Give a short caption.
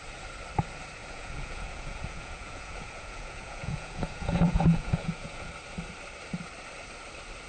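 Steady rush of water running through the waterslides.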